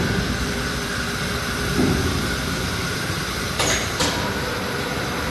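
Electric motor of a 3-ton overhead bridge crane running with a steady whine, with two sharp clicks about three and a half seconds in.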